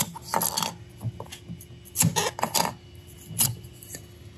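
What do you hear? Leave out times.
3D-printed plastic parts handled on a 3D printer's build plate.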